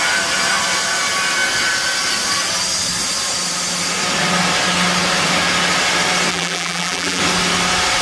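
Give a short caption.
Two-blade circular-saw edger running, its electric motors humming steadily under a broad hiss as boards are fed through and ripped along their edges.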